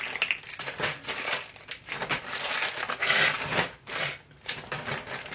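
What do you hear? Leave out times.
A bag and packaging wrappers crinkling and rustling in irregular bursts as items are handled and packed into the bag.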